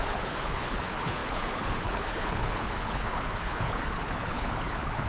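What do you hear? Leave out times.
Steady rush of a brook's running water, with a few soft irregular thumps.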